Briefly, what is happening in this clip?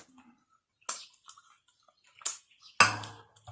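Close-up eating sounds of a meal of fried duck egg and rice: scattered short, sharp clicks and mouth sounds as food is chewed, the egg torn by hand and a spoon scoops rice from the plate.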